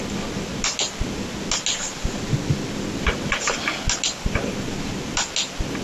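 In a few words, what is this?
computer mouse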